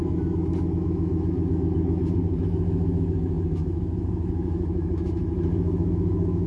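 Ram 1500's Hemi V8 idling steadily, heard from behind the truck near the exhaust. A faint tick recurs about every second and a half.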